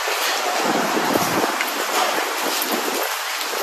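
Outdoor city street ambience: a steady, even hiss of background noise with a few faint soft taps.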